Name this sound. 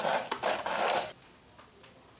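monkey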